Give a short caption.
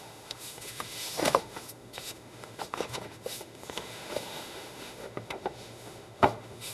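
Plastic air filter box and rubber intake tube being worked into place by hand: scattered rubbing and short plastic knocks.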